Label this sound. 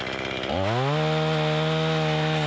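chainsaw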